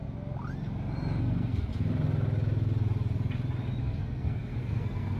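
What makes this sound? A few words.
traffic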